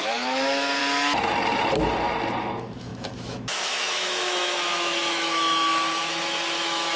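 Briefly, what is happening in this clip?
Angle grinder with a 4-1/2-inch metal cutting wheel running and cutting into 4-inch PVC pipe, its motor whine sagging in pitch as the wheel bites.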